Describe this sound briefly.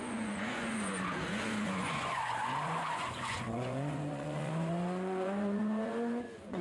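Rally car engines revving hard, pitch climbing and falling again and again through gear changes, one car after another, with tyres skidding on the tarmac.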